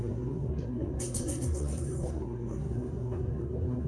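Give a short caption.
A steady low mechanical hum.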